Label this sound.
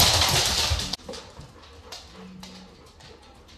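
dogs scuffling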